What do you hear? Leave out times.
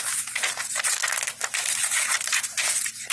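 Pages of an old 1946 paper booklet being flipped by hand.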